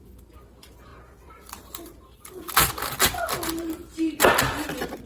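Chef's knife cutting through a small savoy cabbage head on a wooden cutting board: a crisp crunching cut starting about two seconds in, then a sharp knock of the blade on the board about four seconds in, the loudest sound.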